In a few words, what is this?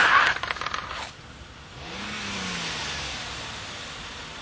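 car horn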